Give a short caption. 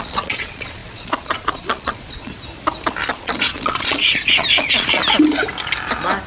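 Hens clucking over a hand-pulled wooden butter churn working in a clay pot.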